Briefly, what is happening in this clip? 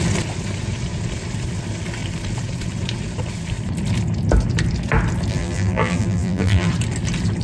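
Mala xiang guo sizzling in an enamelled pan while a wooden spoon stirs it, with a few sharp knocks of the spoon against the pan.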